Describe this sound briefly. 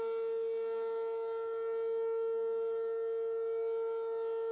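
ACA P-15 rotating outdoor warning siren sounding a steady, constant-pitch tornado drill tone.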